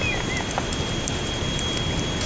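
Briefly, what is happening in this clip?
Wood campfire crackling with scattered sharp pops.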